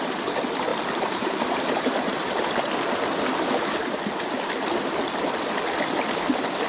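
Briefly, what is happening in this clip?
Shallow rocky stream flowing and trickling over stones in small riffles, a steady even water sound close by.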